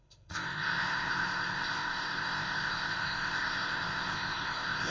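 FPV quadcopter motors start spinning about half a second in as the drone is armed, then idle steadily with a thin high tone over a lower hum. Near the end the pitch climbs sharply and gets louder as the throttle opens for takeoff.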